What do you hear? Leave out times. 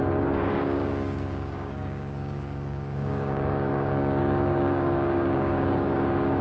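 Paramotor's two-stroke engine and propeller running steadily at flight power.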